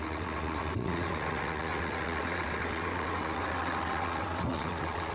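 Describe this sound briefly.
FAW FD340DT dump truck's diesel engine running steadily with the PTO engaged while the tipper body is lowered.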